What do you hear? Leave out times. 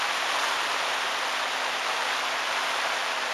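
Onboard sound of an E-flite Timber RC airplane in flight: a steady hum from its electric motor and propeller under a constant rush of wind.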